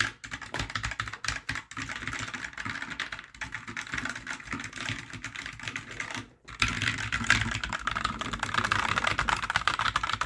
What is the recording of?
Sound effects > Objects / House appliances
A typewriter typing.